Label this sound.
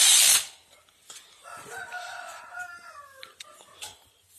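drill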